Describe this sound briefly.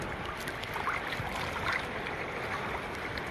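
Sea surf washing up a sandy beach, a steady rush of breaking waves and water.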